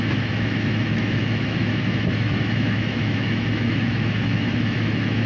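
Steady cabin noise of an airliner rolling along the taxiway after landing: engine and air noise with a constant low hum, and one light knock a little over two seconds in.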